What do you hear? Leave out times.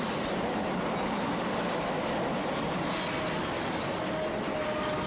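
A train passing close by.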